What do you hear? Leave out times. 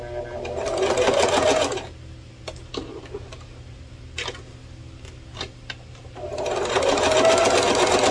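Singer Classic domestic sewing machine topstitching in several runs.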